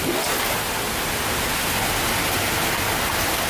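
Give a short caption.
Steady rush of water at a garden pond, with a few faint splashes.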